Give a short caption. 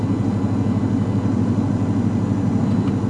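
Pickup truck cruising on the highway, heard from inside the cab: a steady low engine drone under tyre and road noise.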